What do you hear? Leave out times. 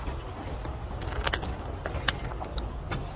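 Rhesus macaques crunching dry corn kernels and picking them out of the leaf litter.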